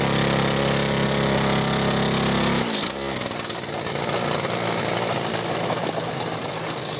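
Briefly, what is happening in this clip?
Small 49cc two-stroke engine of a motorized snowboard running at high revs, held steady.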